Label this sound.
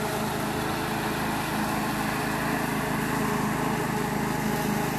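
lawn mower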